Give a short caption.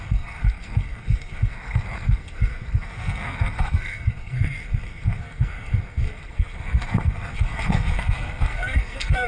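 Footsteps on dirt picked up by a body-worn action camera.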